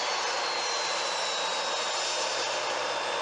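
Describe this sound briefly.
Ryobi TSS103 10-inch sliding compound miter saw running at full speed with a new 60-tooth Avanti Pro blade, its 15-amp motor giving a steady high whine. The whine sags slightly in pitch as the blade is brought down through a wooden board.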